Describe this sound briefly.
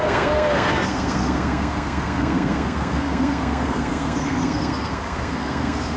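Alstom Citadis Dualis tram-train approaching a station platform: a low, steady hum and rumble from the train.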